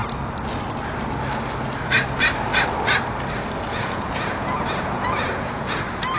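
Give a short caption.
Seagulls calling again and again with short, pitch-bending cries, mixed with bursts of harsher crow caws.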